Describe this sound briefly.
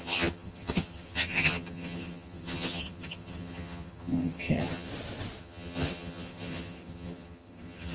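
Palm leaf strips rustling and crackling in the hands.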